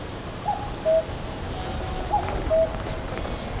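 A bird calling a repeated two-note call, a short higher note followed by a slightly lower held one, three times about a second and a half apart, over faint outdoor background noise.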